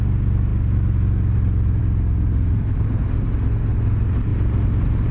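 Indian Chieftain Dark Horse's Thunderstroke 116 V-twin running under way at cruising speed, with a steady low pulsing exhaust note and wind rush. It eases off slightly for a moment about two and a half seconds in.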